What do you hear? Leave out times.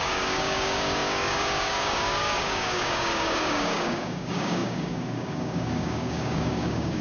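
Small-block Chevy 383 stroker V8 with a Holley carburetor running on an engine dyno. It gives several quick throttle blips.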